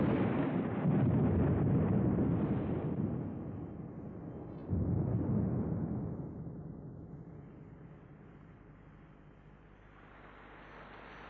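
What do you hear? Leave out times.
Thunder rumbling in two long rolls.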